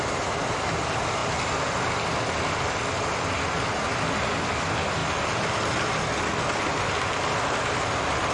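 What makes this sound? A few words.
model train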